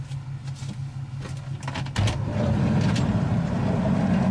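Camper van's rear door unlatched with a sharp clunk about two seconds in and pushed open, letting in a louder wash of outside noise. A steady low hum runs underneath.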